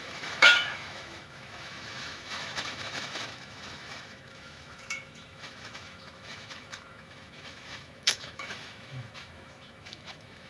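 A steel ladle clinking in a steel bowl of crushed puris while hot masala filling is tipped in from a plastic bag, with the bag rustling. There is a sharp ringing clink about a second in and another near the end.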